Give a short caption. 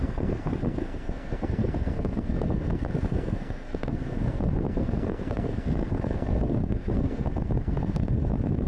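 Steady rumbling noise inside a stationary car's cabin, picked up by a dashcam microphone, with scattered light knocks and a few brief dips in level.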